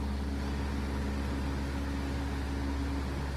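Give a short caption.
Steady drone of a light aircraft's engine in flight, heard from inside the cabin, with several steady humming tones over a low rumble.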